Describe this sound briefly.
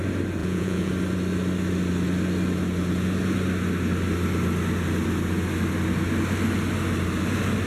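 The 360 hp diesel engine of a Challenger MT765C rubber-tracked tractor running steadily under heavy load while pulling a deep-working cultivator.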